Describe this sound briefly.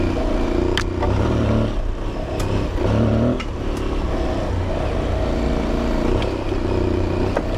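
Aprilia Tuareg 660's parallel-twin engine running at low trail speed.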